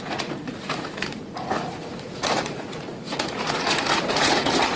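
Clear plastic bag liner crinkling and rustling as hands reach into it, in irregular rustles that get busier in the second half.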